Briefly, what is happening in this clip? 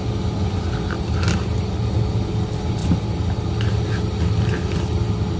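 Pot of soup boiling on the stove: a steady low rumble with scattered pops and ticks.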